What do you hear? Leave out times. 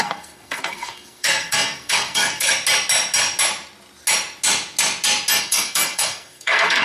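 Hammer striking a brass punch to drive the countershaft out of a Ford Model A transmission case.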